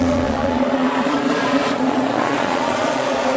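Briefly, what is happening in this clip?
A pack of Super Stock speedway cars racing around the track, several engines running together with their pitch rising and falling as they lap.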